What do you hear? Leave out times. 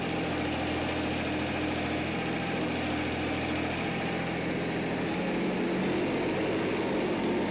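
Mahindra Max 26 XLT compact tractor's three-cylinder diesel engine running just after a start.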